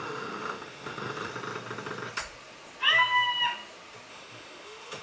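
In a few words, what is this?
cat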